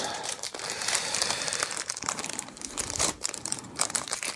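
Small clear plastic bags of screws and cable ties crinkling and crackling as they are handled.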